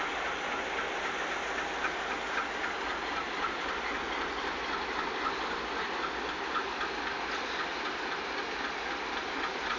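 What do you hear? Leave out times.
Pair of GE U20C diesel-electric locomotives idling while stopped: their 12-cylinder diesel engines give a loud, steady running sound.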